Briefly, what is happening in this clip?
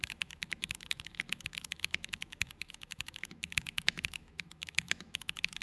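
New 65 custom mechanical keyboard with Cherry Orange switches and KKB machinist keycaps being typed on quickly and steadily, a dense run of key clacks with a few short pauses.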